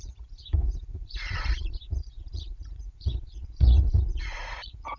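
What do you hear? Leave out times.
Barn owl chicks giving their hissing, rasping begging calls in a run of short bursts while being fed, with faint high twittering between them. Several low thumps from movement in the nest.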